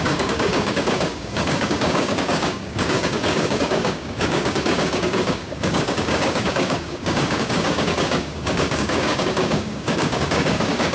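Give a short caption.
Freight cars of a passing train, boxcars and covered hoppers, rolling by close at hand: a loud, continuous rush with rapid clattering of steel wheels on the rails.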